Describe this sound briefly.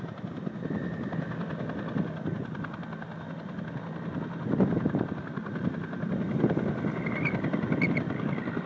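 A firefighting helicopter with a slung water bucket, its rotor chopping steadily, heard through strong wind on the microphone.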